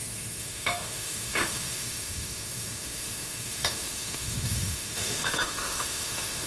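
Sous-vide-cooked octopus tentacles sizzling steadily on a hot ridged grill plate as they are seared for char, with a few sharp clicks of metal tongs against the grill.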